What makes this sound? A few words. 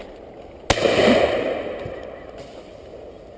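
shotgun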